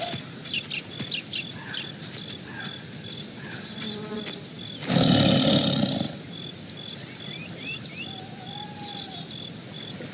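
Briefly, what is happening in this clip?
Tiger roaring and growling.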